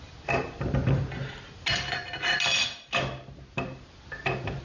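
A Belleville spring being set into a steel automatic-transmission forward clutch drum by hand: a handful of sharp metallic clinks with short ringing, the loudest about two seconds in.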